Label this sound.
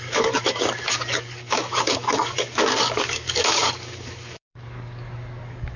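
fan parts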